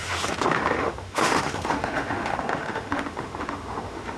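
Plastic ball rolling and rattling around the channel of a Turbo Track cat toy, with a louder knock about one and a half seconds in.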